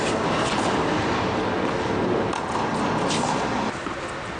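Tennis balls struck with rackets: sharp pops at the start, midway and just before the end, over a steady background noise.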